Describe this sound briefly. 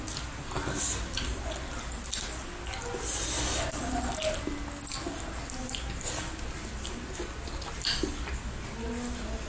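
Close-miked eating of fried chicken by hand: wet chewing and mouth smacks.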